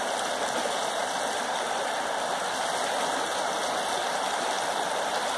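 Shallow river water running steadily over a rocky riffle: a constant rushing noise.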